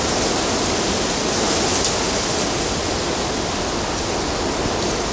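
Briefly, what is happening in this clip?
A steady, even rushing hiss with no tone or rhythm, flecked with a few faint crackles.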